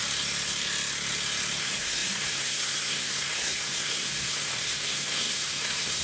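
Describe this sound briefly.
Makita 40V XGT cordless impact wrench hammering continuously under heavy load as it drives a 300 mm long, 12 mm diameter screw into stacked timber without a pilot hole.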